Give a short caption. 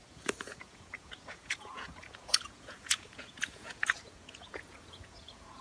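A person biting into and chewing small fresh plums close to the microphone.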